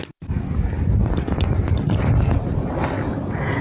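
Rustling and several sharp clicks of an earphone being fitted into the ear and handled against the microphone, after a brief cut-out in the sound near the start.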